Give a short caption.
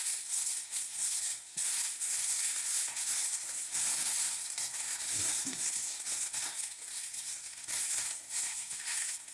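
Aluminium foil crinkling and crumpling over and over as it is pulled off the roll and folded and pressed tightly around a whole fish.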